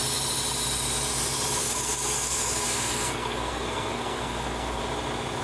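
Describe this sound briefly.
Work Sharp Ken Onion Elite belt knife sharpener running at low speed while a chef's knife is reprofiled on its abrasive belt.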